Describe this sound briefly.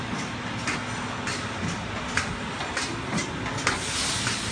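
Pyramid tea bag packing machine running: a steady mechanical hum with regular clicks and clacks as it cycles.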